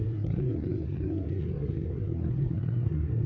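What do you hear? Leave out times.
Yamaha Vixion R's 155 cc single-cylinder engine running under way at low road speed.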